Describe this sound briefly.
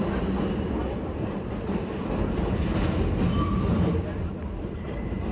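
Budd R32 subway car heard from inside, running at speed with a steady loud rumble of wheels on rail.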